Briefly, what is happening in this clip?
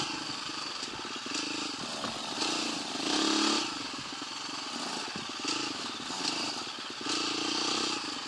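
A 125cc motorcycle being ridden, its engine note rising and falling as the throttle is worked.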